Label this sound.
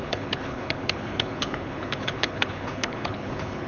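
clicking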